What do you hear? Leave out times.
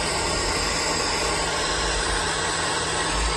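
Handheld gas torch burning with a steady hiss, its flame heating a copper-to-stainless joint for soldering.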